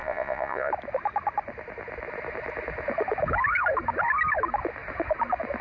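Pulsed knocking radio signal, about ten knocks a second, coming through the speaker of a Yaesu FT-817 in upper sideband near 13.560 MHz. Its pitch slides up and down in arcs about halfway through as the tuning dial is turned. The operator takes it for interference from the car park.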